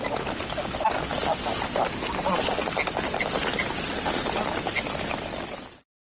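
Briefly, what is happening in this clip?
A flock of greylag geese calling.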